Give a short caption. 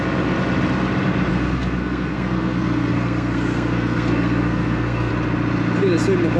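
A boat's engine running steadily.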